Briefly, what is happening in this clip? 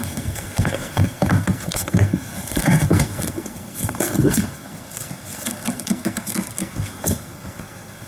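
Kittens playing on a carpeted cat tower: paws thumping, scrabbling and knocking on the platforms and posts.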